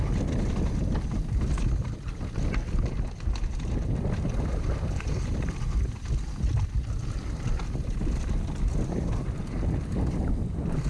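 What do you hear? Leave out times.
Mountain bike riding fast down a dirt and gravel trail: wind buffeting the camera microphone and a steady low rumble of tyres on the ground, with frequent knocks and rattles from the bike over rocks and roots.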